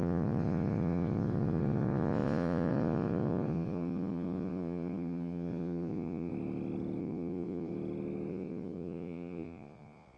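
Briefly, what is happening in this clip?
Ford F-150 pickup's engine and exhaust running at low revs.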